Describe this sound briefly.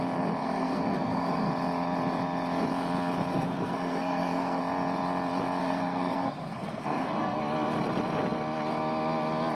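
A 66cc two-stroke motorized-bicycle engine running under way.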